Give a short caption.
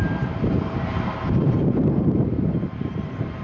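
Jet engines of a Japan Airlines Boeing 737 climbing away after takeoff: a continuous low rumble with a few faint steady whining tones above it. Gusty wind buffets the microphone, making the rumble flicker and dip.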